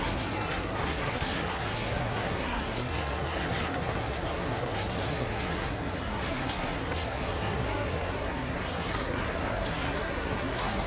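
Storm wind buffeting the microphone of a small boat running at speed through rough, choppy seas: a steady, heavy rumble and rush, with the boat's twin Mercury 225 outboards and rushing, splashing water mixed in.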